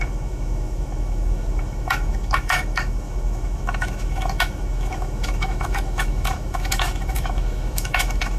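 Light, irregular plastic clicks and taps as a cat paws at a plastic food puzzle toy, knocking its pegs and shifting its disc; the sharpest clicks come in small clusters, a few seconds apart.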